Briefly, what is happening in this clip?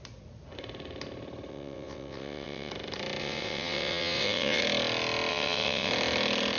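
FitRx Pro percussion massage gun's motor switched on and running with a steady hum. It steps up in pitch and loudness several times as the speed button is pressed through its settings.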